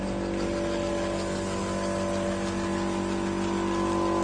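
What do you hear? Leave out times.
Marel Compact Grader running, its conveyor and drive motor giving a steady mechanical hum of several held tones.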